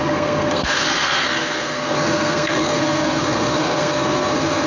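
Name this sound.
welding arc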